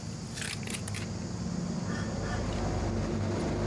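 A motor vehicle's engine running with a low, steady hum that grows louder throughout. About half a second to a second in come a few short crackles from the oil filter's stiff paper pleats being handled.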